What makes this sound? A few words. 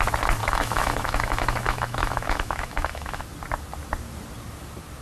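applause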